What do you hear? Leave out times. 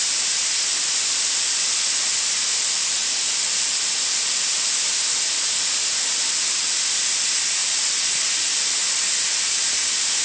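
Gravity-feed airbrush spraying thinned ink.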